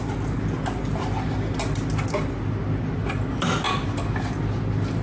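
Spatula scraping thick soup out of a tin can, with light scrapes and small clicks against the metal and a sharper knock about two-thirds of the way through.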